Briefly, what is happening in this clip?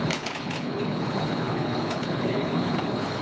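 Steady background noise of a commercial kitchen: a constant rush with a thin high whine.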